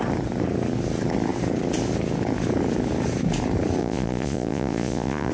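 A kitten purring steadily.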